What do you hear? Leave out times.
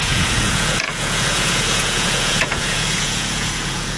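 Ford Fiesta ST's engine idling as a steady low hum under a hiss, with a couple of faint clicks.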